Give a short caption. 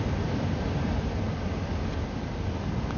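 Rough sea surf breaking and foaming over shoreline rocks.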